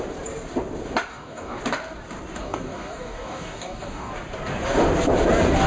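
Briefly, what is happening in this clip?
Candlepin bowling alley sounds.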